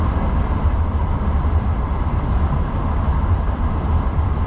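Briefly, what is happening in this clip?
Steady cockpit noise of an Airbus A340-600 taxiing: a constant low rumble with a thin, steady hum on top.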